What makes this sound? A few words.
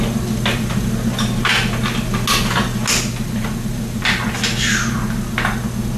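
wire connector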